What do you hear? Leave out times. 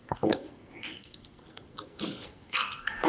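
Small steel ball bearing being tapped and worked down an oiled 3/8-inch steel shaft with a screwdriver handle.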